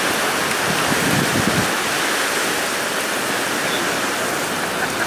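Strong Santa Ana offshore wind rushing over the microphone, mixed with the steady wash of surf: a continuous even roar, swelling a little about one and a half seconds in.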